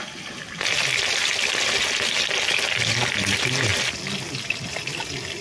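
Rohu fish steaks frying in hot oil in a kadai, a steady sizzle with fine crackling. The sizzle grows much louder about half a second in and drops back about three and a half seconds in.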